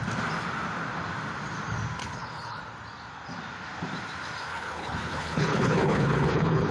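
Road traffic on the bridge overhead: a steady low noise, then a passing vehicle that comes in loud and low-pitched near the end.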